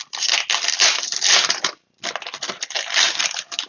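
Foil wrapper of a hockey card pack crinkling and tearing as it is opened by hand. The crackle comes in two runs with a short pause about two seconds in.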